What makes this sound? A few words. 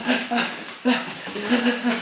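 human voice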